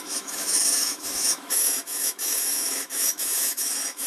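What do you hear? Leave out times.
Wood being worked on a lathe: a hand tool scrapes against the spinning workpiece in long, steady, high-pitched passes, broken by short pauses as the tool comes off the wood.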